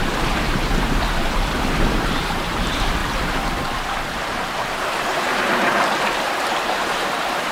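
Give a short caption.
Steady wind noise.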